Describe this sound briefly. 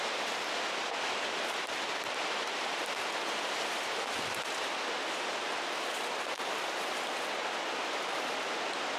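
Steady outdoor hiss with a few faint, scattered clicks and rustles from handling leaf litter and twigs on the forest floor.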